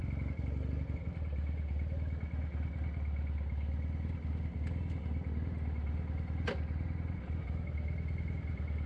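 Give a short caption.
Motorcycle engine running as it is ridden, a steady low hum.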